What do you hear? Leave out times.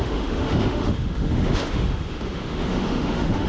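Wind rushing over the microphone as a Nomad mountain bike rides fast down a dirt singletrack, with the tyres rolling over the dirt. The frame and chain give frequent short knocks and rattles over the bumps.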